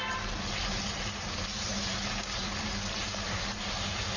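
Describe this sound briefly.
Sliced onions sizzling in hot oil in a kadai: a steady, loud hiss, with a steady low hum underneath.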